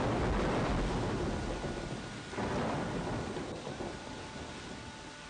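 Heavy rain with rolling thunder. The rumble swells again about two and a half seconds in, then slowly dies away.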